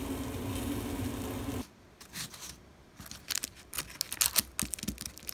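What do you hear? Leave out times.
Food sizzling in an oiled frying pan, with a few sharp clicks of utensils.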